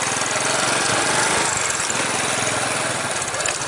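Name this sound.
motorcycle engine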